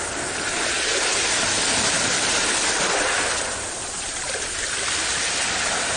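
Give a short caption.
Ocean surf.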